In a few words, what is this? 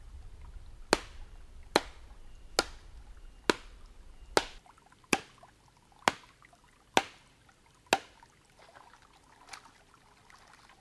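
pounding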